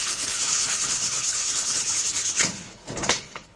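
Fine sandpaper rubbed rapidly back and forth by hand over a steel blade, a steady run of short scratchy strokes that stops a little under two and a half seconds in, followed by a couple of separate strokes and a quieter end.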